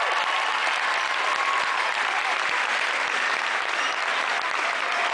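Large crowd applauding, dense clapping with some cheering voices mixed in, slowly dying down near the end.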